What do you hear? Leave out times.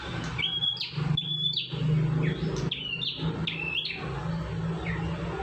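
Caged tailorbird (prenjak tamu) singing: loud, sharp, high notes repeated in quick bursts of three to five, with short pauses between bursts.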